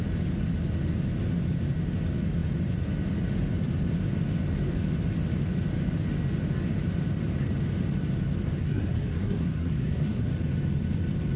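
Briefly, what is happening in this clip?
Boeing 737-800's CFM56 turbofan engines at takeoff power, heard inside the cabin during the takeoff roll and climb-out: a loud, steady low rumble with a faint high whine over it.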